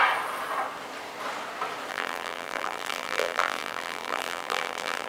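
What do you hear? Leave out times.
Metal spoon stirring a runny mixture of water, yeast, sugar and eggs in a plastic basin: repeated irregular scrapes and light clinks of the spoon against the bowl.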